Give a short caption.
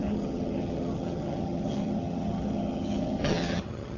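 Steady hum inside an SMRT C151 train carriage standing at the platform.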